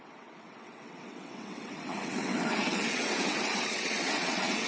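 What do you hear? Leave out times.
Electric passenger multiple-unit train approaching and passing.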